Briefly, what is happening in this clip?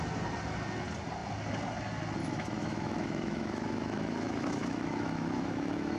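A small Komatsu D21P crawler dozer's diesel engine running, its pitch rising and falling as it works.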